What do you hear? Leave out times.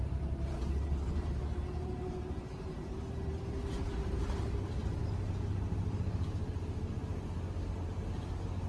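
Volvo B7RLE single-deck bus under way, heard from inside: the six-cylinder diesel engine drones steadily, with whines that rise as it pulls away and a few knocks and rattles from the body.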